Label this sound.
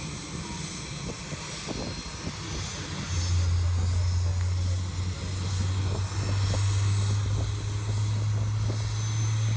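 helicopter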